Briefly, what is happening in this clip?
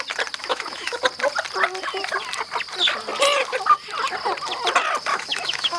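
A flock of chickens clucking while they feed, with a rapid scatter of pecking clicks at the trough.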